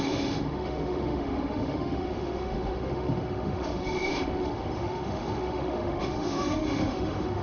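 Steady background din of a market hall meat stall, with one sharp knock about three seconds in.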